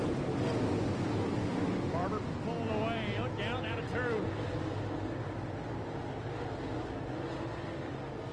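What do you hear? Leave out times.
Pack of dirt super late model race cars with V8 engines running at racing speed.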